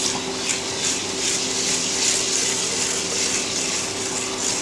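Kitchen faucet running in a steady stream into a rice cooker's inner pot of rice, filling it with water to rinse the rice. A steady low hum runs underneath.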